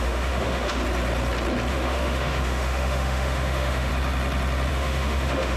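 Diesel engine of a Tata Hitachi EX200LC crawler excavator running steadily as the machine digs, a loud, even, low drone that does not rise or fall.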